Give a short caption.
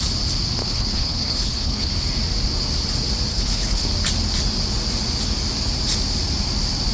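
Steady high-pitched chorus of insects, with a few short light clicks and rustles scattered over it.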